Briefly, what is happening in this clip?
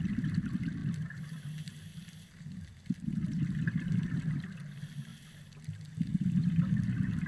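Scuba diver breathing through a regulator, heard underwater.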